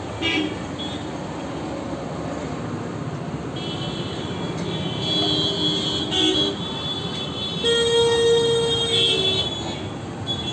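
Vehicle horns honking over steady street traffic noise. Several honks come in the middle, and the loudest, about a second and a half long, comes about two-thirds of the way through.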